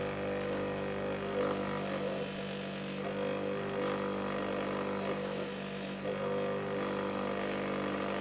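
Motor-driven wire wheel running steadily, its motor humming, while the wire brush scrubs rust off a steel chisel blade, the scratching hiss coming and going as the blade is pressed on and eased off.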